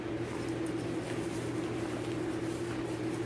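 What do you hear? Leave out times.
Zipper of a clear-vinyl zippered project pouch being opened and the kit inside handled, with faint small clicks and rustles over a steady low hum.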